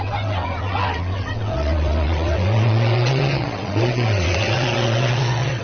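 A motor vehicle's engine running and revving, with its pitch rising about one and a half seconds in and dipping briefly about three and a half seconds in, over a crowd of people shouting.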